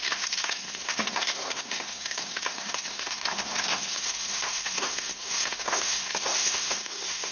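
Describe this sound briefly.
Onions, shiitake mushrooms and sun-dried tomatoes frying in butter and oil in a hot pan.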